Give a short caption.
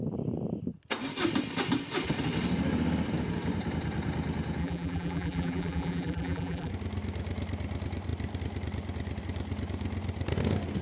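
1997 Moto Guzzi 1100 Sport i.e.'s air-cooled transverse V-twin running through a Mistral crossover pipe and factory Lafranconi silencers.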